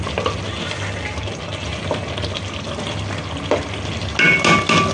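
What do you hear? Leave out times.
A metal spoon stirring chicken yakhni in an aluminium pot, with soft scrapes and clicks over a faint, steady sizzle of the gravy cooking.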